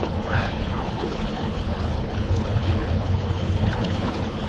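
Steady low hum of a boat's Yamaha outboard engine idling, with wind and water noise around it.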